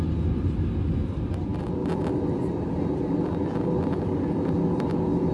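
Steady cabin noise of an Airbus A321 in flight, jet engines and rushing airflow heard from inside the cabin, with a few light clicks about one and a half seconds in and again near the end.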